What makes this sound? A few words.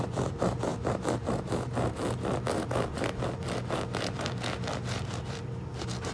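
bread knife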